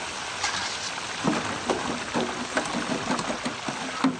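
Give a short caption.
Raw cut potato fries in wire baskets sizzling and crackling in a deep fryer's hot oil. The sizzling starts suddenly as the fries go into the oil. A few sharp metal clanks come from the baskets and handles knocking against the steel fryer.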